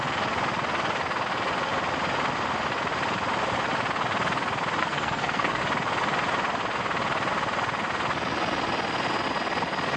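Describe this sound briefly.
Helicopter engine and rotor noise.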